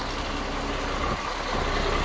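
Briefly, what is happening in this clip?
MAN TGS 26.440 truck's diesel engine idling steadily.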